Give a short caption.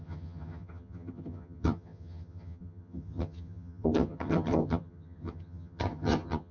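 Plastic clicks and knocks as a rocker switch panel is pushed into its mount in a pickup bed wall and its screws are set by hand.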